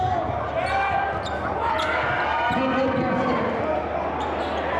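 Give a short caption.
Live basketball game sound in a gymnasium: a basketball bouncing on the hardwood floor with sharp knocks, under continuous crowd chatter and shouts from players and spectators.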